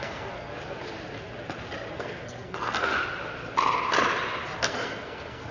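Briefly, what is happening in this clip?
Indistinct voices echoing in a large indoor hall, broken by frequent sharp pops and bounces of pickleballs off paddles and court surfaces.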